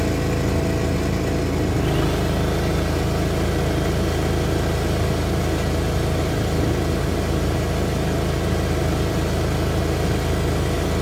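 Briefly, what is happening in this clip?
Greens mower engine running steadily.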